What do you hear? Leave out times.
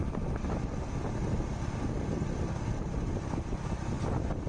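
Steady driving noise of a vehicle on the road: a continuous low rumble with wind, and a faint high whine that slowly wavers in pitch.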